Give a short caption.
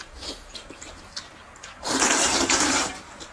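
Noodles being slurped from a bowl of broth.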